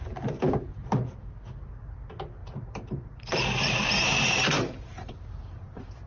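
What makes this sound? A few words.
cordless drill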